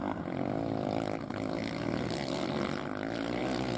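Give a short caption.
Motocross quad (ATV) engines, a KTM among them, revving up and dropping back over and over as the quads ride a dirt track, with no break in the engine noise.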